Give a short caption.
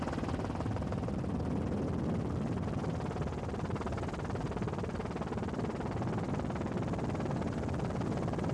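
Helicopter noise heard from aboard the helicopter: a loud, steady engine and rotor din.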